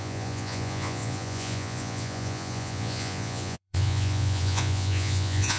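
Breaded chicken cutlets frying in hot oil and clarified butter in a pan, a steady sizzle, with a low steady hum underneath. The sound breaks off briefly near four seconds in, and a louder stretch with a few clicks follows.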